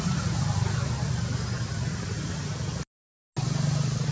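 Steady low rumble with a hiss, cut by a sudden half-second dropout to dead silence about three seconds in, after which the rumble resumes.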